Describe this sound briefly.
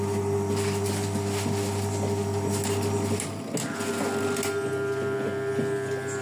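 Brandt top-loading washing machine with water running into the soapy drum over a steady mechanical hum.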